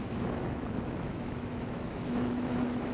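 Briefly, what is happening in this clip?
Onboard sound of an electric ParkZone T-28 Trojan RC plane in flight: heavy wind rush over the belly-mounted camera's microphone.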